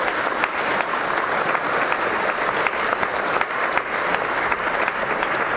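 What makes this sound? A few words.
applause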